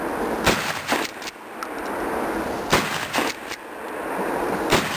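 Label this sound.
shotgun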